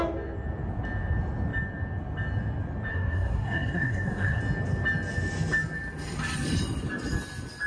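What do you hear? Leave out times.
Tri-Rail push-pull commuter train pulling into a station and rolling past close by, bilevel cars first and the diesel locomotive last.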